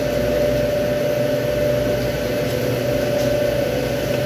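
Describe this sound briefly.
Steady machine hum with a constant mid-pitched tone.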